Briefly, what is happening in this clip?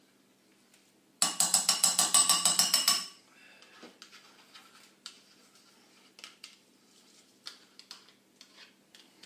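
A metal fork scraping Greek yogurt out of a small plastic pot into a ceramic bowl.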